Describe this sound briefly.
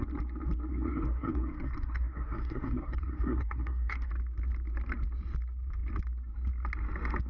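Mountain bike riding fast on a dirt forest trail.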